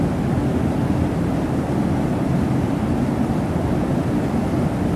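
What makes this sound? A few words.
waterfall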